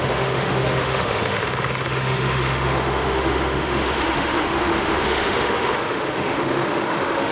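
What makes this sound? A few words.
helicopter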